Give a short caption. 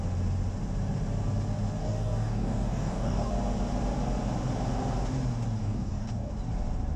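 1970 Toyota FJ40 Land Cruiser's inline-six engine heard from inside the cabin while driving.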